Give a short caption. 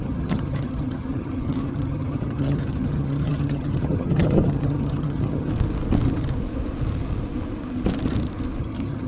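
Riding a bicycle on city streets.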